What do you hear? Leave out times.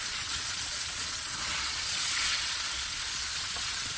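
Sardines sizzling over a wood fire: a steady hiss with a few faint crackles.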